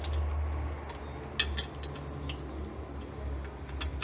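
Irregular light metallic clicks and clinks of a socket wrench and extension working bolts on the side of a diesel engine's cylinder head, a few scattered ticks with a short cluster near the end, over a steady low hum.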